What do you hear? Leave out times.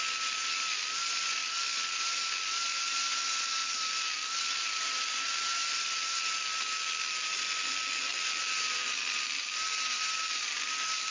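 Die grinder spinning a small burr against the aluminum exhaust port of a small-block Chevy cylinder head, porting around the valve guide.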